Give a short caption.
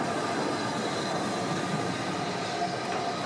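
British Railways Mk1 passenger carriages rolling past at low speed, steel wheels on the rails giving a steady metallic squeal and an occasional click over the rail joints, slowly getting quieter.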